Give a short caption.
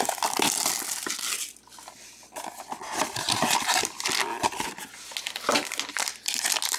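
Plastic card sleeves and the crinkly foil wrapper of a trading-card pack rustling as cards are handled and the pack is torn open.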